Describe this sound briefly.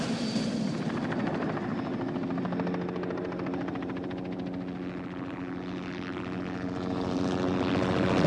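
A helicopter's turbine engine and rotor running as it flies low and close, with a thin high turbine whine over a steady low drone.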